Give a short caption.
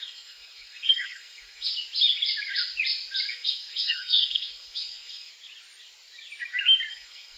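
Several birds singing and calling: a steady stream of short chirps and downward-sweeping notes.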